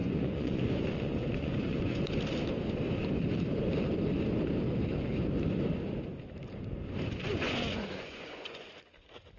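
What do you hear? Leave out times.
Wind rushing over a helmet-mounted camera's microphone, with skis running over slushy snow, growing steadily louder as the skier picks up speed.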